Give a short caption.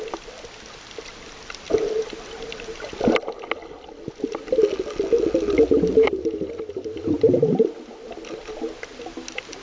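Muffled underwater noise heard through a submerged camera: uneven gurgling and sloshing of water in swells.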